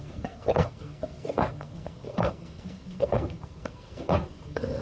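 A person gulping a drink from a glass, six loud swallows at an even pace of a little more than one a second, picked up close by a clip-on microphone.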